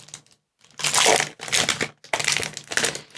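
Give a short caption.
Trading card pack wrapper crinkling in a run of short irregular bursts as it is handled and opened.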